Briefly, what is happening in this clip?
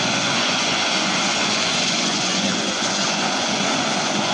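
Light helicopter running on the ground.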